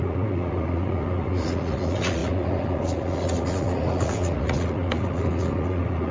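Sheets of drawing paper rustling and sliding against each other as a stack of sketches is leafed through by hand: a run of short scrapes from about one and a half seconds in until about five and a half seconds in, over a steady low hum.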